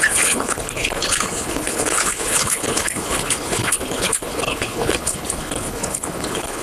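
Fingers mixing rice with chicken curry gravy on a glass plate: a run of irregular soft, wet, sticky clicks and squishes. About four seconds in, the curry is tipped from a small glass bowl onto the plate.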